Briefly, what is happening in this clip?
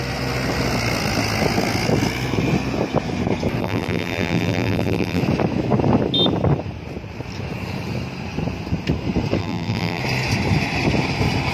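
Mahindra 575 tractor's diesel engine running under load, hauling a fully loaded trolley of sand.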